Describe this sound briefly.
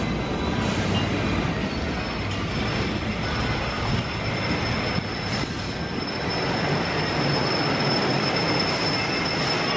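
Wooden roller coaster train rumbling along its track.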